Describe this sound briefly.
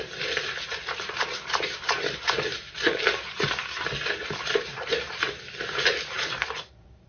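A table knife mixing milk into cheese scone dough in a plastic bowl: quick scraping and clicking against the bowl.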